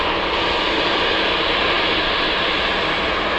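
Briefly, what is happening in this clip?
Embraer E190 jet airliner's twin GE CF34-10E turbofans heard at close range: a steady, loud jet noise with a faint whine of fan tones.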